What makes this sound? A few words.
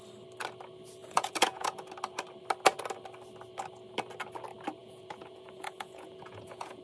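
plastic bag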